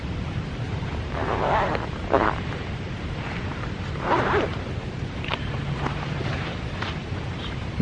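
Front zipper of a Sitka Stratus jacket being pulled open in a few short pulls, the loudest about one and a half seconds in and again about four and a half seconds in, with a few faint clicks of fabric and gear between.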